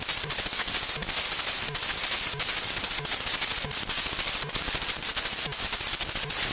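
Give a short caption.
Binary data from the APT package cache file srcpkgcache.bin played back as raw 32-bit float audio: a loud, harsh hiss thick with rapid crackling clicks, unbroken and without pitch or rhythm.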